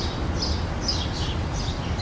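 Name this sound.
birds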